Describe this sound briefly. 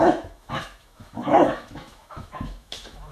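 Husky/Labrador-mix puppy barking: silence.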